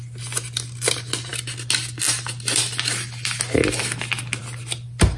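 Blank placeholder cards slid into the plastic pockets of a photocard binder page: the plastic sleeves rustle and crinkle, with a run of short sharp clicks and taps, the loudest about one and a half seconds in. A steady low hum runs underneath.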